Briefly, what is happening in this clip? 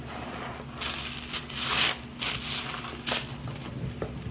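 Soapy sponges squeezed and kneaded by hand in a sink full of foam.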